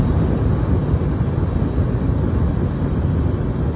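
Hot air balloon's propane burner firing in one long, loud, steady burn.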